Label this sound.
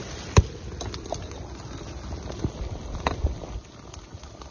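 footsteps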